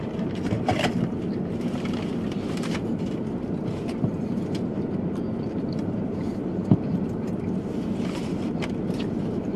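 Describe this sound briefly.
Steady hum inside a car's cabin, with scattered short rustles and clicks from people eating sandwiches out of foil wrappers.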